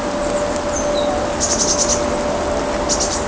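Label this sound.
bird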